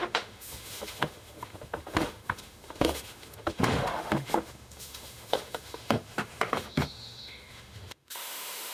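A car engine cover being pulled and worked loose from its mounts: a run of clicks, knocks and rattles. About eight seconds in, it cuts to the steady hiss of a garden hose spray nozzle washing the removed cover.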